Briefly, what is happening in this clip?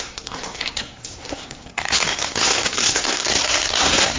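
Plastic instant-noodle packet crinkling as it is handled.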